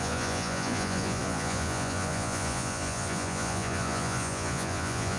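Steady low rumble of street traffic and the stall's gas burner, with a steel spatula scraping and chopping egg on a flat iron griddle.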